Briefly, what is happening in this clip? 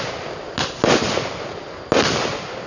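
A 36-shot Piroff 'Blues' firework battery firing its shots in quick succession.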